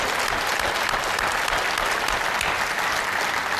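Audience applauding, many hands clapping at once, thinning out and dying down near the end.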